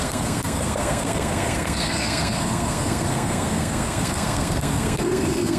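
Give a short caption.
Soft patting and rubbing of a raw whole red fish being pressed and turned in a metal tray of flour.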